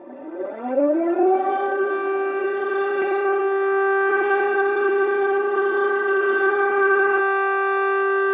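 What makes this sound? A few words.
air raid siren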